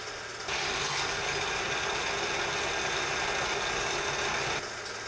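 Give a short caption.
Hot Wheels 2-Way Super-Charger booster running, its battery-powered motor whirring steadily, with sharp whacks as the die-cast Lola GT70 is flung through its spinning wheels on each lap.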